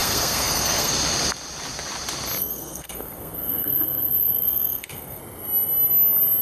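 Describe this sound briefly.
Forest insects calling.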